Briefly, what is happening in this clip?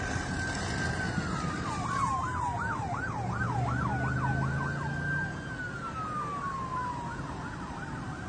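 Police car sirens.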